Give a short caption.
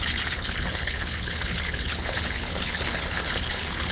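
Hot grease sizzling and crackling steadily around a basket of smoked chicken wings freshly dropped into a deep fryer pot.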